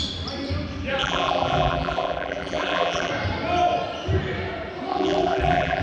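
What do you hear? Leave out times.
Basketball bouncing repeatedly on a sports hall floor during play, with shouted calls from players and the bench carrying through the large hall.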